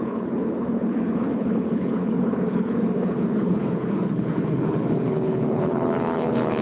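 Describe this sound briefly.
Formation of North American T-6/SNJ Texans, their nine-cylinder Pratt & Whitney R-1340 radial engines and propellers running together.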